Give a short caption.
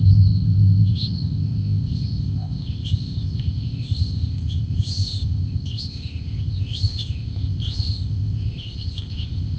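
Young gull's begging calls.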